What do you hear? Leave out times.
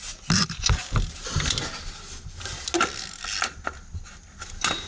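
Irregular small metallic clicks and scrapes from hand work under a car engine: bolts and a socket being handled and worked loose near the water-pump drive.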